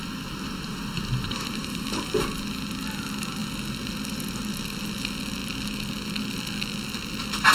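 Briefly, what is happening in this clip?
Oil and juices sizzling faintly in a hot baking dish of stuffed eggplant, over a steady hum, with a few brief knocks.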